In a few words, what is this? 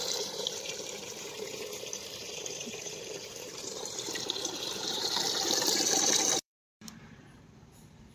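water tap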